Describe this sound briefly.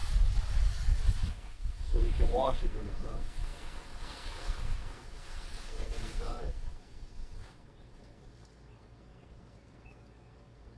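Garden hose spraying a mist of water over a car, mixed with wind rumbling on the microphone.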